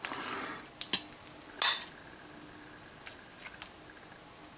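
A metal fork cutting through a soft filled pancake on a plate: a short soft scrape, then a few clinks of the fork against the plate, the sharpest a little under two seconds in, with faint ticks after.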